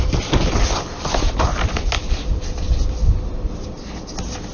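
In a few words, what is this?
paper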